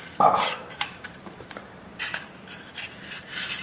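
Plastic filter housing of a small submersible aquarium filter pump being handled and opened: a sharp plastic click about half a second in, then several short scrapes as plastic and the foam filter sponge rub together.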